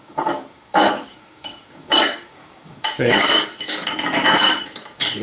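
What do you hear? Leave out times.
Kitchen knife blade sawing at the neck of a glass beer bottle: metal scraping on glass in short, uneven strokes, with a faint thin ring through several of them.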